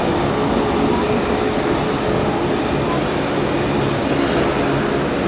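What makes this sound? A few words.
jet engine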